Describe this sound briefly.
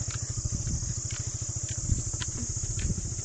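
Motorcycle engine running at low revs as the bike climbs slowly up a grassy trail, with a steady high buzz of crickets over it.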